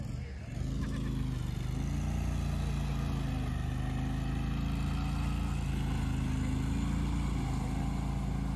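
Argo 8x8 amphibious ATV's engine running loud and steady under load as it plows through the river shallows toward the bank, with water churning around its tyres. The engine comes in loud about half a second in, after a few short clicks.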